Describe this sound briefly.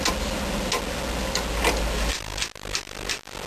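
Antique weight-driven clock movement ticking with sharp, regular clicks of its escapement. Late on, the clicking turns faster and more irregular as the iron gear train is turned by hand to wind the weight back up.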